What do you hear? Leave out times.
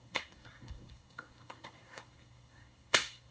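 Hands slapping and tapping against each other and the body while signing in American Sign Language: irregular sharp claps and clicks.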